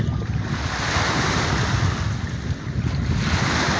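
Wind buffeting the microphone, a fluttering rumble, over the steady wash of small waves on the lakeshore, which swells for a moment between about one and two seconds in.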